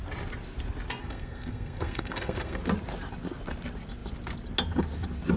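A few small plastic clicks and handling noises as wiring harness connectors are fitted onto an RV water heater's control board, the sharpest click about five seconds in, over a low steady background rumble.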